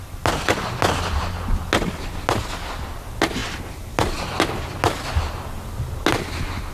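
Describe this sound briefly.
Aerial fireworks display.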